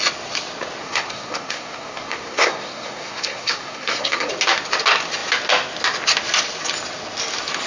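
Irregular light clicks and taps of a plastic socket base being handled and the wires pushed through it, with a brief scratchy rustle near the end.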